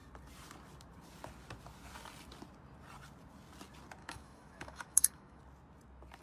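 Hand squishing, kneading and stretching thick slime in a plastic tub: a run of small crackles and sticky clicks, with two sharp, loud pops close together about five seconds in. A faint steady low hum lies underneath.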